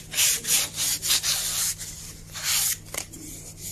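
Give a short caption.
Sandpaper rubbed by hand over the wooden clock weight in a run of short strokes to smooth a rough spot on a joint.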